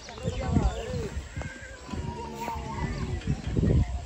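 Several people talking indistinctly, with a couple of faint clicks in the middle.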